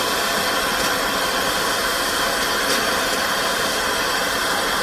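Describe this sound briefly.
A machine running steadily: an even hiss with several faint fixed tones, unchanging throughout.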